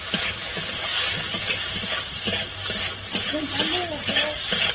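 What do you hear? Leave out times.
Eggplant and neem leaves sizzling in oil in a metal wok while a spatula stirs them, scraping against the pan again and again over a steady hiss.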